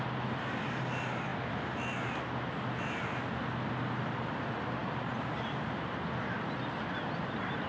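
A bird calling three times, about a second apart, over a steady background hiss, with a few fainter bird calls near the end.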